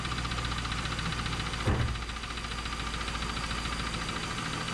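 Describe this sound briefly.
A few clunks and clicks and a brief steady tone.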